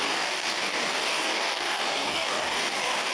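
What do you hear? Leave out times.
Water rushing down a fish ladder in a steady, loud, unbroken roar of falling and splashing water.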